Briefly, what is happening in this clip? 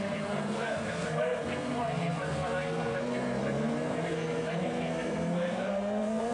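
Several Division 4 rallycross cars racing, their engines revving hard. The pitch climbs and drops again and again with gear changes and lifts for corners.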